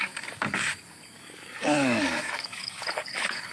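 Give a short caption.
Scattered knocks and clatters as an eel trap is handled and emptied into a netted basin of live eels, over a steady high drone of insects.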